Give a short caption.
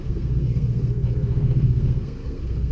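Fishing boat's engine running with a steady low hum.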